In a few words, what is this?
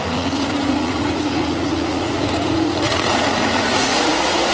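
race car engine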